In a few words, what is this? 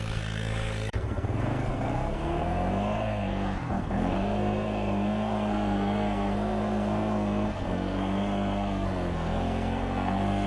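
engine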